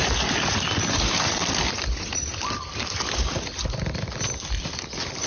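Dry leaf litter rustling and crackling as gloved hands and a knife dig a wild mushroom out of the forest floor, with many small irregular clicks.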